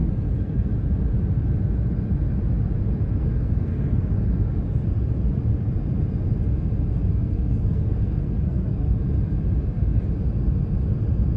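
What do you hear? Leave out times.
Steady cabin rumble of an Airbus A380 on its descent, the engines and airflow heard from inside the passenger cabin, with a faint steady whine above the rumble.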